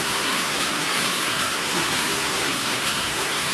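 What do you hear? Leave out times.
Steady rain from a summer storm: an even, unbroken hiss of falling rain that stays at the same strength throughout.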